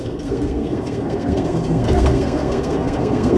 Wieliczka, Poland - Salt Mine Lift
Gmina Wieliczka, Poland, 4 August 2012